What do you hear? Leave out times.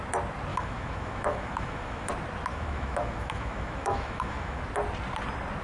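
Table tennis rally.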